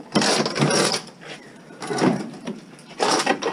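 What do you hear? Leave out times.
Scraping and rubbing in about six irregular bursts as a large flat-screen TV is gripped and shifted by hand.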